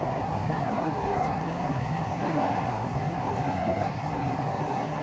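Metro train running through a tunnel: a steady rushing noise with a low hum underneath, holding level throughout.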